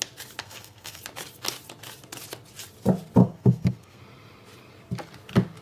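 Tarot cards being shuffled by hand, a quick patter of small card flicks, then four low knocks about three seconds in as the deck is squared against the cloth-covered table, and one more knock near the end as a card is laid down.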